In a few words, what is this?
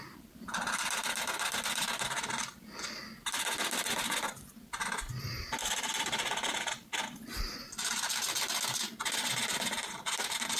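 marker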